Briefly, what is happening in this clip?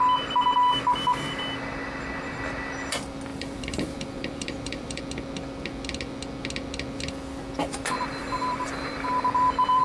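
Morse code (CW) heard through a Heathkit HR10B receiver's speaker: a tone of about 1 kHz keyed on and off in dots and dashes over band hiss.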